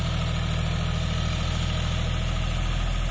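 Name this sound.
tractor engine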